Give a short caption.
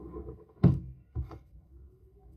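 Handling noises from small parts being worked by hand.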